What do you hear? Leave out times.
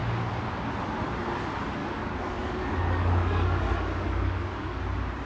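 Street traffic noise.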